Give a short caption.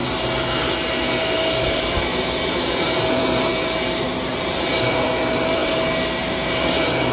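Shark Navigator upright vacuum cleaner running on carpet: a steady motor whine over the rush of suction.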